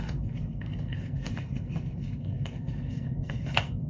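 Rustling and small clicks of hands handling makeup packaging, with a sharper click near the end.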